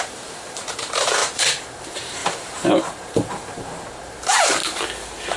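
Mostly quiet room with a few faint, short clicks and small handling noises, the sharpest click about a second in.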